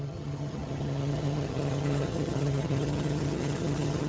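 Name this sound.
train horn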